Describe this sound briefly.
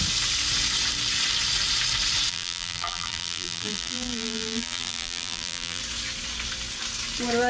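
Marinated yellowjack fillet searing in hot olive oil in a pan: a steady sizzle, with a few knocks scattered through it.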